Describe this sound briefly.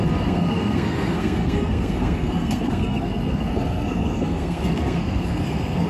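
Class 31 diesel locomotive, with its English Electric V12 engine, pulling away as its train of coaches rolls past at low speed.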